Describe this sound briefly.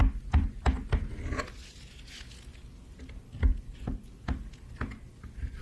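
Gloved hands handling a soft, syrup-poached peach, with wet, crinkly rubbing.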